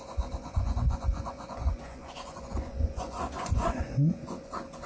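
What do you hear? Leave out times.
Graphite pencil scratching on drawing paper in many short, quick, irregular strokes as lines are hatched in. The sound is faint.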